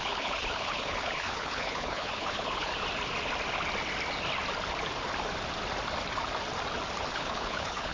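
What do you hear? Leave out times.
Shallow stream flowing steadily over rocks and pebbles, with a few faint falling whistles on top.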